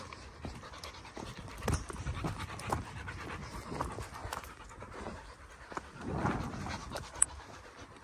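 A Rottweiler panting, with the hiker's footsteps scraping and clicking on a loose slate-and-stone path.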